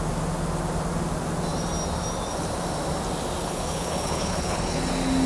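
Steady low rumbling background ambience with a hum under it. Faint thin high tones come in about one and a half seconds in, and a steady low tone starts near the end.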